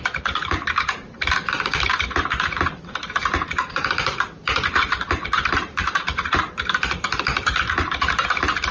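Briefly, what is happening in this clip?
Fast, continuous typing on a KBD75v2 mechanical keyboard with stock Gateron Milky Black linear switches and HK Gaming PBT keycaps.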